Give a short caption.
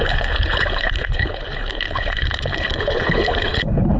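Muffled water noise heard underwater: an uneven rushing and sloshing, with a few sharp clicks.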